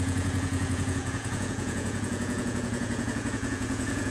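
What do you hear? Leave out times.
Honda CB500's parallel-twin engine idling steadily through an IXIL Xtrem aftermarket silencer fitted with its dB-killer baffle. The engine is a freshly installed replacement on its first run.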